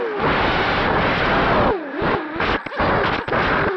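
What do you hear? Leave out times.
Racing quadcopter's four Sunnysky 2204 brushless motors and propellers whining, heard through the onboard camera, the pitch rising and falling with the throttle over a loud rush of wind noise.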